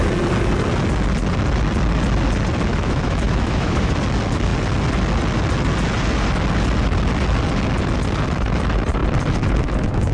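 SpaceX Super Heavy booster's 33 Raptor engines at liftoff on Starship's second flight test: a steady, deep rumble with dense crackling.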